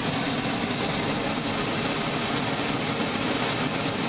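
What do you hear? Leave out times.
Two homemade venturi propane forge burners firing together, making a steady, loud roar of gas and flame.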